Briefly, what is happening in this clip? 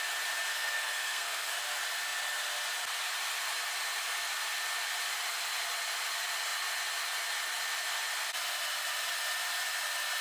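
Workshop power machinery running.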